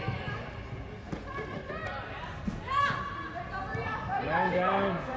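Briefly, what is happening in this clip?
Girls' and other voices shouting and calling across an indoor soccer field.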